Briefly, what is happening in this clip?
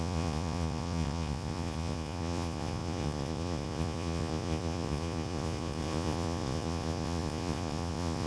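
Cessna 150's Continental O-200 four-cylinder air-cooled engine and propeller running steadily.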